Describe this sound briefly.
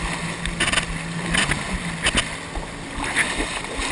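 Yamaha WaveRunner personal watercraft's engine running at low speed, a steady low hum with small rises in pitch as the throttle changes, under irregular splashes of water against the hull.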